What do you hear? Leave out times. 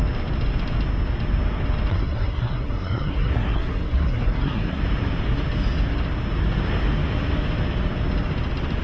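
Steady, loud rumble and wind noise aboard the Great Lakes freighter MV Joseph L. Block, underway in heavy seas and high winds. It is a deep, unbroken rumble with a hiss over it and no single event standing out.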